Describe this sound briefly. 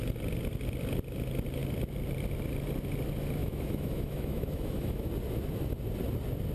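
Cruiser motorcycle engine running steadily at road speed.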